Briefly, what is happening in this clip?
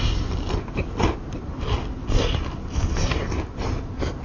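Close-up crunching and chewing of a deep-fried chicken drumstick's crisp battered crust.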